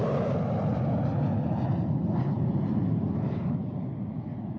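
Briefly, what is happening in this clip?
Jet airplane passing overhead.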